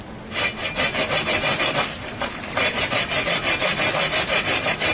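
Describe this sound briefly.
Hand saw cutting wood in two spells of steady, rhythmic strokes.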